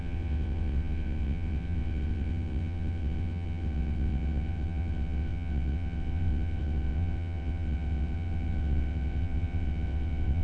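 Rotorway helicopter heard from inside its cabin, running on the ground: a steady low drone with a whine whose pitch falls slowly throughout as the engine and rotor wind down.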